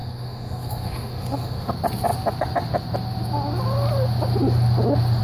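Backyard chickens clucking: a quick run of short clucks about one and a half seconds in, then a drawn-out wavering call, then a few more clucks. A steady low hum runs underneath.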